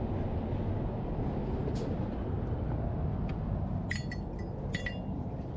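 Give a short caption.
Steady rushing, rumbling noise.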